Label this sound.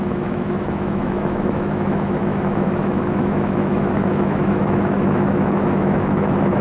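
hum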